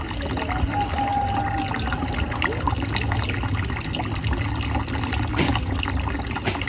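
Water splashing and trickling as raw chicken pieces are rubbed and dipped by hand in a bowl of water, with many small irregular splashes.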